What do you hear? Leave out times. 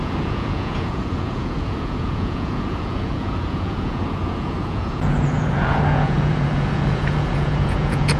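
City traffic noise with a motor vehicle engine running.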